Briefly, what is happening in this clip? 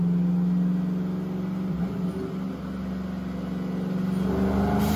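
Chevrolet Silverado's 5.3-litre LS V8 running on a chassis dyno under full load: it holds a steady note.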